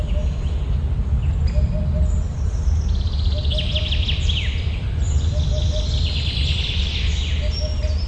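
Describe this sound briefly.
Forest dawn ambience.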